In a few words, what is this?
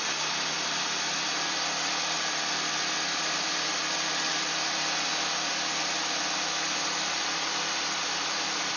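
car engine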